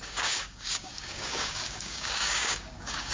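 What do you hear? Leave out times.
Paper towel rustling and crackling as it wipes over freshly tattooed skin, in short irregular scrapes.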